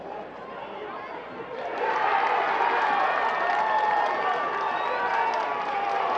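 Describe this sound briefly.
Aluminium baseball bat hitting a pitched ball, one sharp ringing ping.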